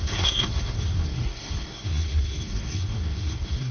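Scattered light metallic clicks and clinks as a small-block Chevy engine hanging on a hoist chain is guided by hand into the engine bay, over a steady low rumble.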